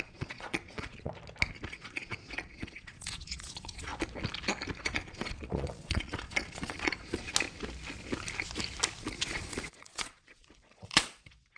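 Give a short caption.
Close-miked eating of red king crab: chewing and crunching of the crab meat and shell, and gloved hands breaking the legs apart and pulling the meat out.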